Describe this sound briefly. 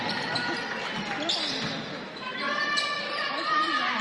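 Basketball dribbling and bouncing on a hardwood gym floor during play, mixed with players and spectators talking and calling out, echoing in a large gymnasium.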